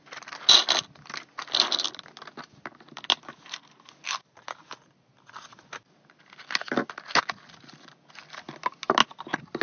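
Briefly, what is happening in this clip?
Plastic treat bags crinkling and rustling in the hands, with dry hamster treats rattling into a plastic storage box and many sharp clicks and knocks.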